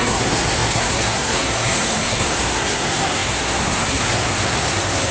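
Steady, even rushing noise with no distinct events, like rain or running water.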